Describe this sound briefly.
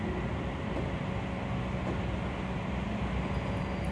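Hitachi IGBT-VVVF inverter and traction motors of a Seibu 20000-series train, heard from inside motor car MoHa 20208 while running: a whine that slowly rises in pitch as the train gathers speed, over steady wheel-on-rail noise.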